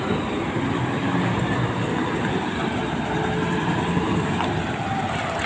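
Diesel engine of a large TCM FD250 container forklift running steadily as the machine drives with a shipping container raised.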